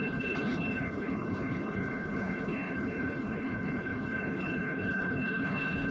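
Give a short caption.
Diesel locomotive running, a steady high whine held over its engine rumble, growing gradually louder as it nears, with a few faint clicks from the wheels.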